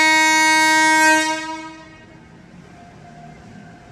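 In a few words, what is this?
train horn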